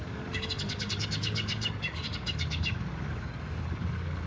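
Green leafbird (cucak ijo) calling a rapid, high trill of about ten notes a second, in two runs that together last about two and a half seconds, starting about half a second in. A steady low hum runs underneath.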